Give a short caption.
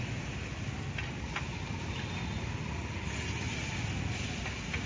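Steady rumble of street traffic mixed with noodles frying on a large metal pan.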